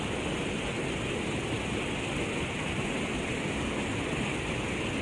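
Steady rush of river water pouring over a low dam spillway.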